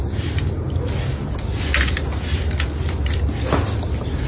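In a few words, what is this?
bird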